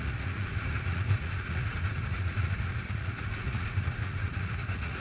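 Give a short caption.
Motorcycle engine running at steady road speed, heard from the bike itself.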